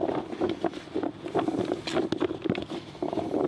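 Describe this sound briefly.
Boilies being stirred in a bucket with a thick liquid food-source additive.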